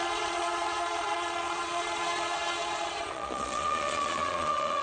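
Freight locomotive's multi-chime air horn blowing a long, steady chord as the train approaches. About three and a half seconds in, the lead locomotive passes close by: the horn's pitch drops slightly and the rumble of engine and wheels rises under it.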